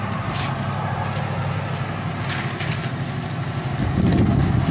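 Steady low hum of a vehicle engine running, with a few faint clicks. About three and a half seconds in, a louder low rumble starts.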